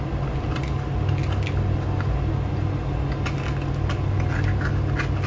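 Light, scattered clicks and taps of a plastic measuring spoon against a container and a plastic mixing bowl as baking powder is scooped onto flour, over a steady low hum.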